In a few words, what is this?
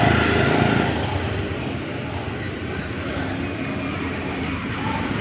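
traffic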